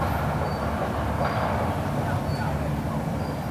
撒固兒步道, Hualien City - In the woods
In the woods, Chicken sounds, Construction of the sound, Aircraft sound, The frogs chirp
Zoom H2n MS+XY +Sptial Audio
Hualien City, Hualien County, Taiwan, 14 December, ~10:00